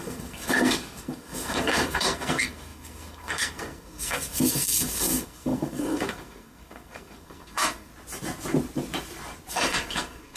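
Clicks and knocks of long lamp tubes being handled and fitted into the end sockets of fluorescent light fixtures, with a short scraping rustle about four and a half seconds in and a quick run of knocks near the end.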